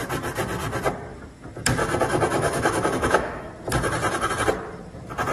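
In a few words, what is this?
pencil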